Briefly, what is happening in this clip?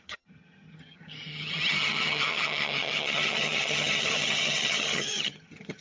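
Cordless drill driving an ice auger.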